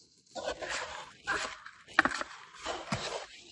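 Small cardboard box being handled and its lid slid off, with scraping and rustling and a sharp click about two seconds in.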